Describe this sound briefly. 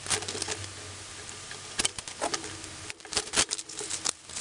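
Small clicks and taps from handling an LED lamp's bare LED circuit board and plastic housing on a workbench. The clicks are irregular.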